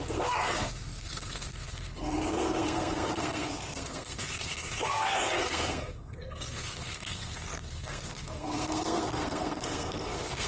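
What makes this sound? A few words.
coucal chick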